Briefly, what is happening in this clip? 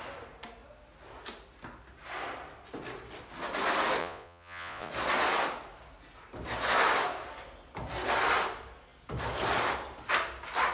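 Steel notched trowel spreading and combing tile adhesive onto a rendered wall.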